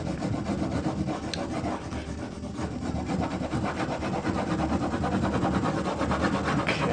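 Wax crayon pressed hard and scrubbed back and forth across drawing paper in shading strokes, a continuous scratchy rubbing that eases off a little just before the middle.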